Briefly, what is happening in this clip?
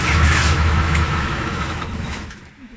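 A small boat's motor running with a steady low throb, along with the wash of the hull moving through the water.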